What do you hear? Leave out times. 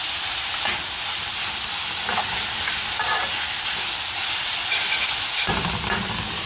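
Chopped onion and flaked fish sizzling in a frying pan while a metal spoon stirs and scrapes, with irregular sharp clinks of the spoon against the pan.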